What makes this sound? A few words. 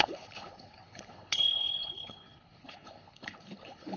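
water splashing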